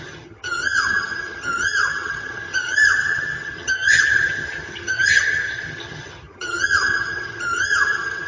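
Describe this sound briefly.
Male Asian koel calling.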